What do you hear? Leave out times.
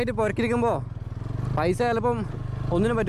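TVS Apache motorcycle engine running steadily at low revs, a low pulsing hum as the bike is ridden slowly at walking pace, with a man talking over it at intervals.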